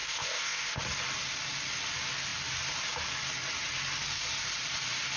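Lot noodles with beef and bean sprouts sizzling steadily in a hot nonstick frying pan as they are tossed with a spatula, with three light knocks of the spatula on the pan.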